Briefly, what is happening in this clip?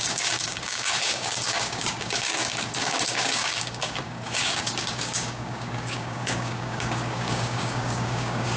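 2011-12 Panini Contenders hockey cards being handled: slid and flicked one by one through a stack, with irregular snaps, clicks and rustles of card stock in spells broken by quieter pauses. A steady low hum runs underneath.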